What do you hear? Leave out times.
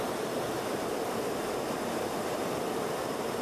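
Steady jet aircraft roar at an even level, with no rise or fall in pitch.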